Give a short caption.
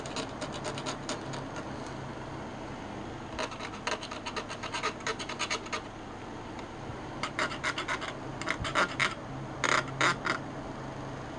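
X-Acto hobby knife blade scraping and scratching across a model ship's deck in runs of quick short strokes, with pauses between the runs.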